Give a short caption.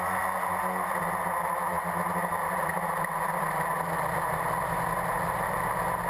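Blade 350 QX quadcopter's electric motors and propellers droning steadily, heard up close from the onboard camera.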